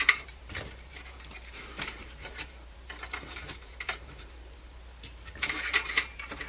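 Scattered small clicks and rattles of plastic and metal as a cassette deck's front panel and its wire connectors are handled and pulled apart, with a quick run of clicks near the end.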